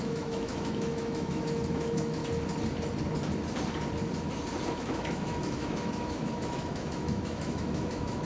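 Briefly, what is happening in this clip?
Electric rack-railway car of the Vitznau–Rigi cogwheel line running on the mountain track: a steady rumble from inside the wooden car, with a steady whine in two pitches from its drive.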